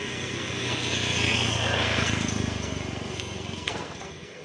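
A motor vehicle drives past, its engine growing louder to a peak about two seconds in and then fading away.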